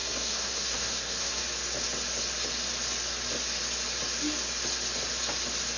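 Water running steadily from a sink faucet.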